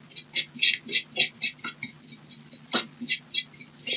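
Small brush scrubbing a laptop charging-port circuit board to clear hair and dirt, faint quick scratchy strokes about four a second, with one sharper click about three seconds in.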